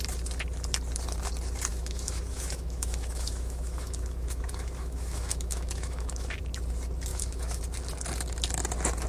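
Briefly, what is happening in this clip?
Close-miked chewing and biting into a Whopper burger with mozzarella, with its paper wrapper crinkling and many small clicks, over a steady low hum.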